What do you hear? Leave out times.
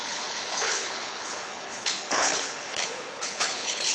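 Irregular metal clicks and clinks of a hex key, loose bolts and the aluminium end cover of a rotary vane vacuum pump as the cover is unbolted and lifted off, over a steady hiss.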